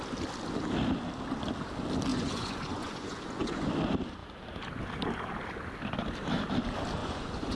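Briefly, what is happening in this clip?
River water rushing and splashing around a kayak as it is paddled through whitewater.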